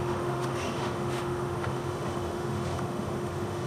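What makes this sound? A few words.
animal calls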